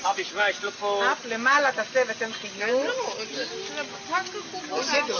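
Flying foxes (giant fruit bats) squawking and hissing, a run of short harsh calls with quickly wavering pitch, one after another throughout.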